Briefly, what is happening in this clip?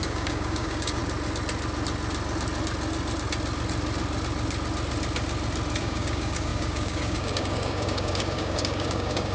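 Al-Ghazi diesel tractor engine running at a steady speed, turning a PTO shaft that belt-drives a tube well pump, with fast light ticks over the engine's even hum.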